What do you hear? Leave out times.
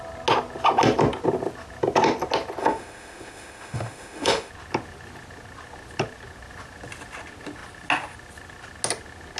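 Sharp clicks and light knocks from a hand working a Facetron faceting machine's quill head, turning and setting its index dial.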